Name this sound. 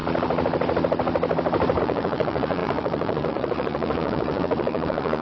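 helicopter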